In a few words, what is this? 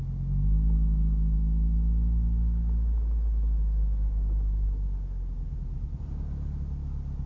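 car engine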